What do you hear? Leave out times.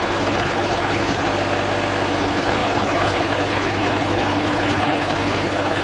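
Hitachi EX50 mini excavator's diesel engine running steadily while the boom and bucket dig.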